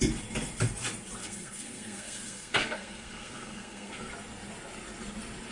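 Shrimp-head broth simmering in a nonstick pan on a gas burner, a steady bubbling hiss. A few sharp knocks come in the first half.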